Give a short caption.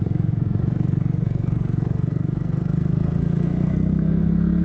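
2007 Kymco 250cc scooter's single-cylinder four-stroke engine running under way.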